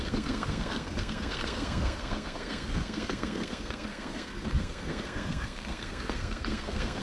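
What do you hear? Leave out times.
Wind buffeting the camera microphone.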